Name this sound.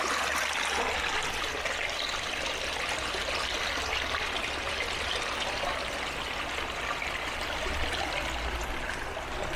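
stream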